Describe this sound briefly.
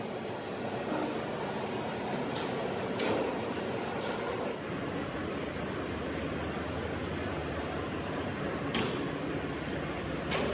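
Steady din of running machine-shop machinery, broken by sharp metal clanks and knocks as a steel shaft hanging from an overhead crane is moved and set down into a machine's chuck.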